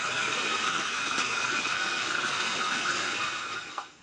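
Tefal electric chopper running steadily, its blades blending chickpeas into hummus, then winding down about four seconds in, followed by two short knocks near the end.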